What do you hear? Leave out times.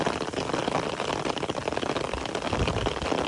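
Steady rain falling, a dense even patter of drops, with a low rumble coming and going underneath.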